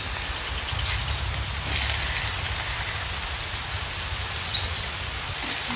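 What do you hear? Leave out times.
Hot oil crackling and spluttering in a clay kadai as mustard seeds pop and chopped onion fries: irregular clusters of sharp crackles over a low steady rumble.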